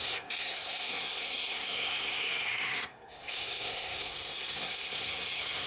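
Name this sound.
wood lathe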